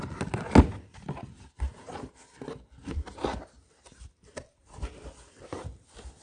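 Cardboard shipping box being opened by hand: flaps pulled apart and folded back, the cardboard rubbing and scraping with irregular knocks, the sharpest one about a second in.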